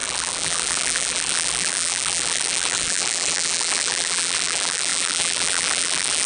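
A long dead branch dragged over dry leaf litter, with footsteps shuffling through the leaves: a steady crackling rustle that gets louder about three seconds in.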